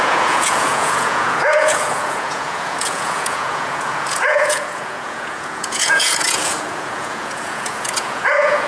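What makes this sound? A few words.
dog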